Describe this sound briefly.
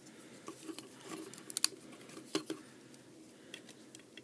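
Hard plastic parts of a Transformers Prime Beast Hunters Megatron action figure clicking, tapping and scraping as it is twisted and folded by hand, in many irregular light clicks.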